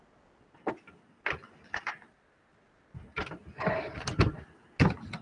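A run of sharp clicks and knocks from handling at a computer desk, mouse clicks among them, about eight in all, with the loudest cluster around four seconds in.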